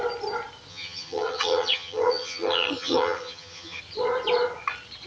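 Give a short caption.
A dog barking repeatedly in short barks at irregular intervals, with small birds chirping in quick, high, falling notes.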